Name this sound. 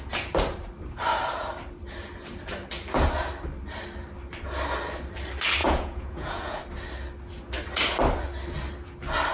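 footsteps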